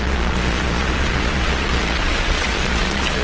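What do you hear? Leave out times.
Heavy rain falling steadily, heard from inside a vehicle, with an engine running low underneath.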